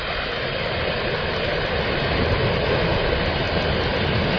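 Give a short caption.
Ocean surf.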